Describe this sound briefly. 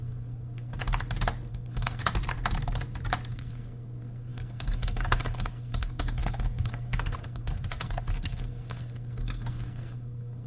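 Fingers typing on a backlit computer keyboard.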